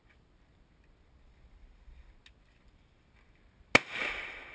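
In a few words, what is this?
pistol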